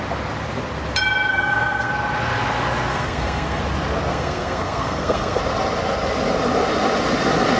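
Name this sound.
tram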